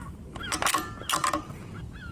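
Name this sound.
rifle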